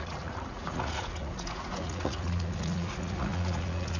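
Spoon stirring mushrooms into a thick, simmering cream sauce in a pot, wet and liquid, with small scattered clicks over a low steady hum.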